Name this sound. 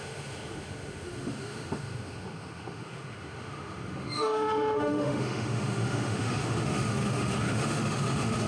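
passenger train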